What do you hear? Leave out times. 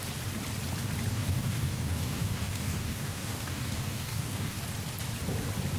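Heavy rain falling steadily in an even hiss, with low rolling thunder that swells and fades a few times.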